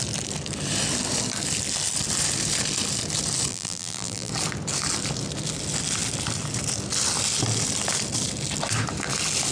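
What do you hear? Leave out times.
Tissue paper and clear plastic wrapping crinkling and rustling as they are handled and pulled off a belt.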